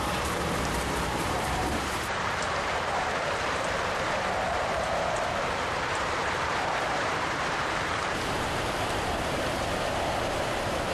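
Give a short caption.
Steady rainfall hissing.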